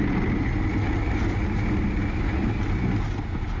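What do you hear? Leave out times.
Arrma Senton RC truck driving fast over a grass field, heard from a camera mounted on it. Its electric motor whines, rising in pitch several times as it accelerates, over a constant rumble of the tyres and chassis on the rough ground.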